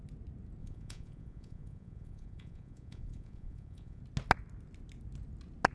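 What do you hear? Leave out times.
Campfire crackling: scattered small ticks and pops of burning wood.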